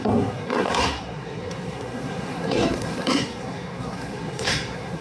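A series of sharp clattering hits, about six of them at uneven intervals, over a steady low hum.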